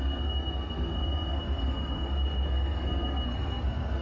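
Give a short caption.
Steady low rumble with a faint, thin, high-pitched tone held level over it.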